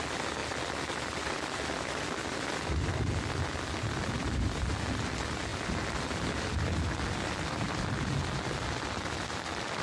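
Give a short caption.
Steady rain falling on grass, leaves and open fields: a dense, even hiss.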